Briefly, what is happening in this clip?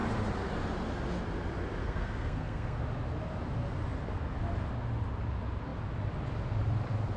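Street ambience with a motor vehicle passing by.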